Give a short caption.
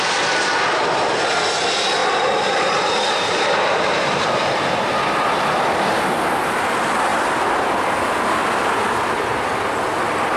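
Jet engine noise from a departing British Airways Boeing 747-436 climbing out at takeoff power.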